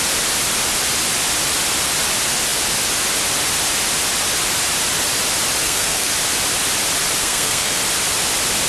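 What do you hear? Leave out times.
Loud, steady static hiss like white noise, brighter toward the top, unchanging throughout, with no speech or other sound in it.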